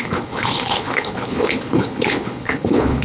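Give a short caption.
People biting and chewing crisp deep-fried samosas close to the microphone: irregular sharp crunches of the fried pastry.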